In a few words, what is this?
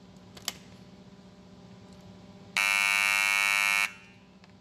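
buzzer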